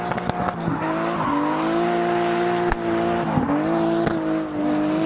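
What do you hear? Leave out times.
Drift car's engine held at high revs through a drift with tyres squealing.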